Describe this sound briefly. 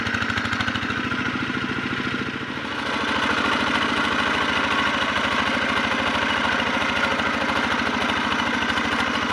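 Single-cylinder diesel engine of a Quick G1000 two-wheel hand tractor running steadily under load as it pulls a plough through a wet rice paddy.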